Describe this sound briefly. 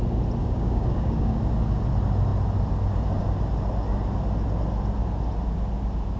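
Steady low rumble of distant engine noise.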